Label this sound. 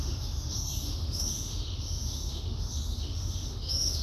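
birds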